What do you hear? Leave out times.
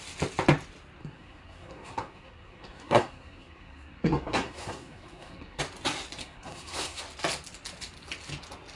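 Hands handling a cardboard trading-card box as it is opened and two foil-wrapped packs are pulled out: a scattered run of short knocks, scrapes and rustles.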